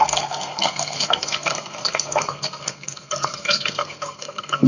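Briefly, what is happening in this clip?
Blended carrot juice poured from a mixer-grinder jar through a plastic mesh strainer into a glass.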